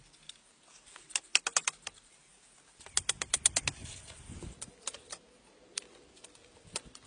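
Bamboo stakes clicking and knocking against each other as they are fitted into a bamboo fence frame: two quick runs of sharp clicks, then a few single knocks.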